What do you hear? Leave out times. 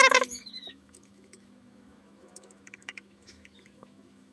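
Silicone pastry brush dabbing ghee over a paper-lined metal baking tray: faint scratching and light clicks.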